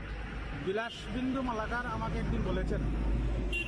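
A motor vehicle passing close by on the road: a low engine rumble that builds about a second in and is heaviest in the second half, under a man's speech.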